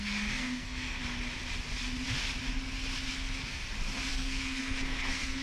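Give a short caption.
Water rushing and spraying past the hull of a small sailing keelboat sailing fast downwind, with wind on the microphone.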